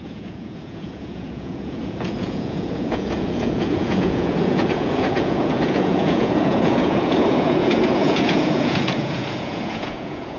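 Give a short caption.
Metre-gauge heritage diesel train approaching and passing close by. The locomotive's engine rumble rises.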